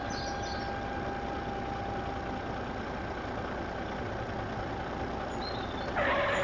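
Toy tractor engine running steadily with a low rumble and a faint whine. About five and a half seconds in, a louder hissing sound with a tone in it comes in.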